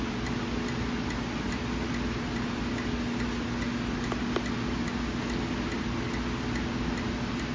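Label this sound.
inspection equipment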